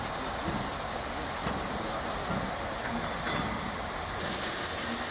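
Ol49 steam locomotive hissing steam as it moves slowly with its train, with faint low thuds about once a second. About four seconds in, a louder, sharper hiss of escaping steam sets in and holds.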